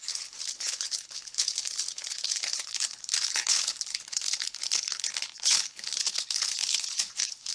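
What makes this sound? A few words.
plastic wrapper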